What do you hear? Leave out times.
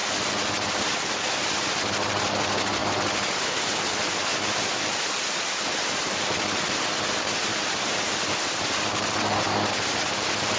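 Gyroplane engine and pusher propeller running steadily in cruise flight, a constant hum under heavy rushing wind noise on the microphone.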